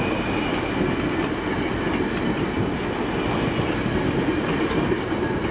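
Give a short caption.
Stainless-steel passenger cars of VIA Rail's Canadian rolling past close by, their steel wheels rumbling on the rails.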